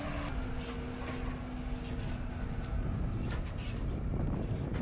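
Case IH Magnum 380CVT tractor's six-cylinder diesel engine running steadily as it pulls the anhydrous ammonia applicator and nurse tank forward. Its hum drops slightly in pitch about half a second in, over a heavy low rumble.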